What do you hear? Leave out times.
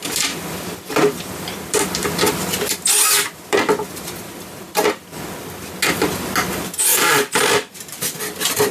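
Cordless drill driving short screws into a plywood panel in a few brief bursts, amid knocks and rubbing as the hinged plywood flap and hardware are handled.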